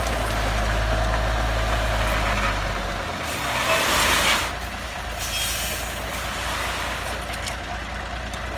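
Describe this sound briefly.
Dump truck's diesel engine running while the raised bed tips a load of dirt, with a whine that slowly falls in pitch.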